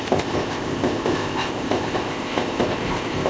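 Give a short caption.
A long, heavily loaded freight train of tank wagons rolling past: a steady rumble of wheels with clickety-clack over the rail joints. It is hauled by two Škoda class 181 electric locomotives.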